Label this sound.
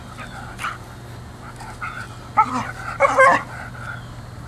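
dog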